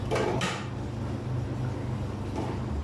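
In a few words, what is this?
kitchen noise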